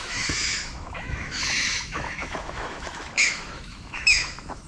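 A hooked fish thrashing and splashing at the water's surface in two bursts in the first two seconds, then two short, loud bird calls about a second apart.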